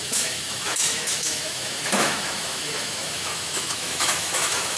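Sharp clicks and knocks of small hard parts and tools being handled during disc brake caliper seal work: about five in the first two and a half seconds, the loudest about two seconds in, then a few fainter ones about four seconds in.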